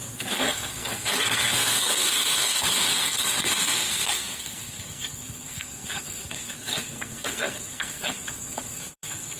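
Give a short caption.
An SBL M222A long-pole sickle cutting oil palm fronds and fruit bunches: irregular sharp cracks and scrapes.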